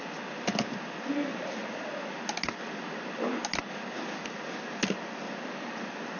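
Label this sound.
computer mouse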